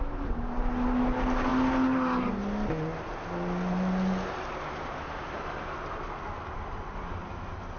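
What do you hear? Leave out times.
Porsche 911 GT3 RS flat-six engine running hard on track. Its note holds high.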